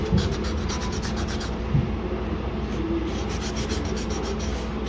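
A pencil's rubber eraser rubbing back and forth on drawing paper, faintly, in a few quick runs of strokes with pauses between them.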